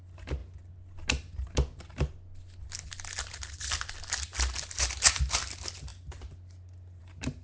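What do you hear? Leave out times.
Foil trading-card pack wrappers crinkling and tearing open in three longer stretches, with many sharp clicks between them as the cards inside are handled. A steady low hum sits underneath.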